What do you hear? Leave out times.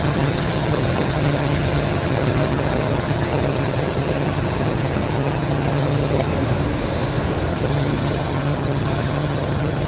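Boat engines running with a steady low rumble, mixed with the wash of water.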